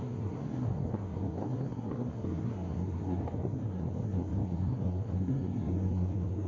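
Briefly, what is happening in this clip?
A landing craft (LCT) cargo vessel's diesel engines running steadily underway, a constant low hum, with wind noise on the microphone.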